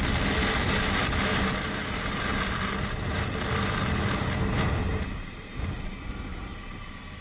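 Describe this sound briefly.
Touring motorcycle riding a mountain road, heard from a helmet-mounted camera: the engine runs steadily under a rush of wind.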